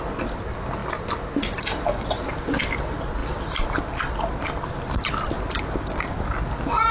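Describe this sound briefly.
Close-miked chewing and mouth clicks of two people eating rice and curry with their hands, with soft squelches of fingers mixing rice.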